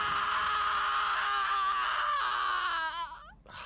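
A child character's long, high-pitched anguished scream from an anime soundtrack, held steady for about three seconds, then wavering and breaking off. A short thump comes near the end.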